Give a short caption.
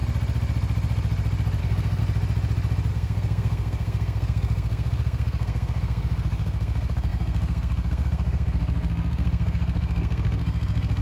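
Honda CBR250RR's parallel-twin engine idling steadily.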